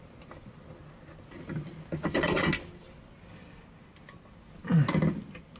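Telescoping metal selfie-stick tube being slid out and pushed back in by hand: two brief bursts of metallic sliding and rattling, about one and a half seconds in and about four and a half seconds in.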